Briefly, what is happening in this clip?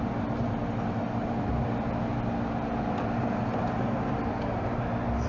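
MTR M-train electric multiple unit running, heard from inside the car: a steady hum from the traction equipment with wheel-on-rail rumble, and a few brief hisses.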